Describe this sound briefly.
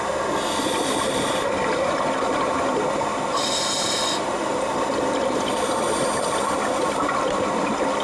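Scuba diver breathing through a regulator underwater.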